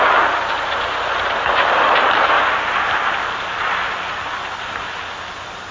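A car driving at night: a steady hiss of tyre and road noise that fades away gradually, with a few faint clicks.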